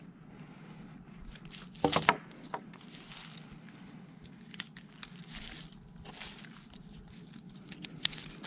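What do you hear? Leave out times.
Rustling and scraping of climbing rope, clothing and bark as a climber works against a pine trunk, with scattered sharp clicks of carabiners and rope hardware at irregular moments.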